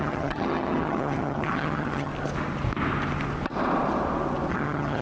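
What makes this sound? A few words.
tennis racket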